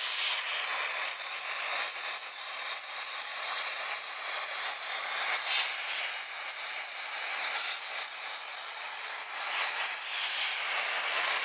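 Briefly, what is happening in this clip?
A gas torch flame hissing steadily as it heats a steel bar red-hot for bending.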